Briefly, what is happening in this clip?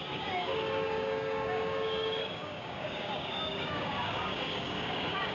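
Busy street traffic of auto-rickshaws and other vehicles.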